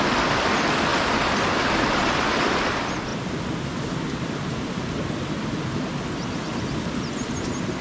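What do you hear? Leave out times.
Fast mountain burn rushing and splashing over boulders in small cascades: a loud, steady rush of water.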